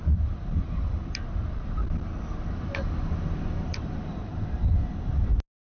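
Steady low rumble of road and engine noise heard from inside a moving vehicle on a highway, with a few faint sharp clicks. It cuts off suddenly near the end into dead silence.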